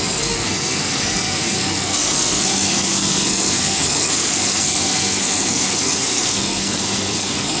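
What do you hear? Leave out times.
Fortified rice kernel plant machinery running: electric motors, vibrating conveyor troughs and a blower making a steady hum under a strong hiss. The level shifts slightly a few times.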